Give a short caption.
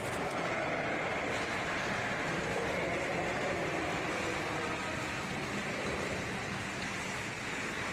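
Steady, even background noise of a large hard-floored hall as a group of people walks through it, with no clear voices.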